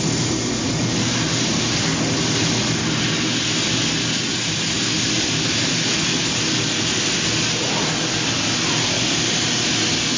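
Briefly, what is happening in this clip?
Anderson Exxact Plus CNC router running as it machines a fiberglass part: a loud, steady machine roar with a strong hiss from the spindle and dust extraction.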